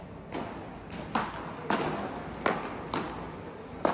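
Beach tennis paddles striking the ball in a fast volley exchange: six sharp hits, coming every half to three-quarters of a second, each echoing briefly in a large hall.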